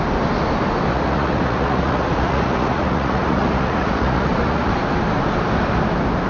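Steady low rumble of a large car ferry's engines and propellers as it leaves port, an even noise with no distinct events.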